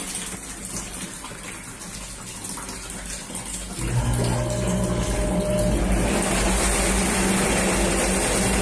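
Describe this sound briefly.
Whirlpool bathtub filling, with water running into the tub.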